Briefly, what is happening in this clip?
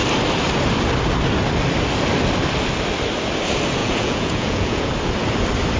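Sea waves washing against a rocky shore, a steady surging noise, with wind rumbling on the microphone.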